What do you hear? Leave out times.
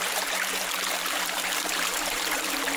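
Running water: a steady rushing, trickling stream with fine crackly detail, over a low steady hum.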